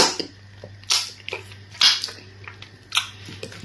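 Close-miked chewing of a mouthful of fufu and stew, with four sharp wet mouth smacks about a second apart.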